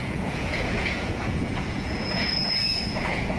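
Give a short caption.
Passenger train rolling along the track, heard from on board: a steady rumble with a constant high wheel squeal and occasional clacks.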